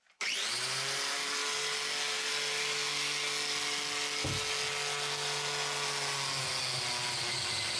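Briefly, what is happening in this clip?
Angle grinder fitted with a wire brush, running against a welded steel-nut mask.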